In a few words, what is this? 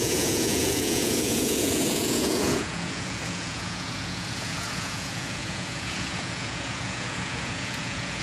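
balloon burner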